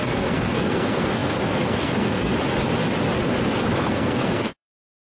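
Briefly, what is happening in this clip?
Rushing water of a small river cascade pouring over granite boulders into a pool, close to the microphone.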